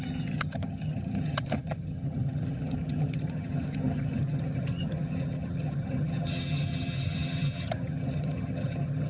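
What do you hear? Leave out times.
Steady low rumble of wind and tyre noise on a handlebar-mounted GoPro as a mountain bike rides along tarmac in a pack of riders. Scattered sharp clicks and knocks come from the bike.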